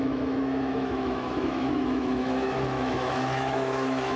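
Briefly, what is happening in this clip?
Ford Cosworth DFV 3.0-litre V8 of a historic Formula One car running at a steady, low-rpm note, as at pit-lane speed.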